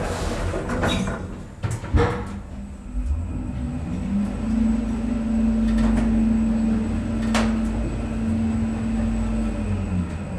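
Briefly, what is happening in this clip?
2003 Schindler EuroLift machine-room-less traction elevator: after a button press.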